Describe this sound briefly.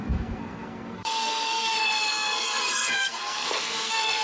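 A cordless impact driver runs in short bursts, driving screws into a wooden chair frame.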